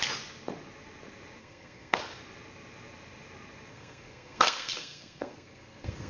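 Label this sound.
softball bat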